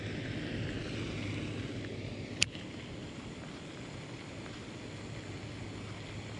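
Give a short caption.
Baitcasting rod and reel on a long cast.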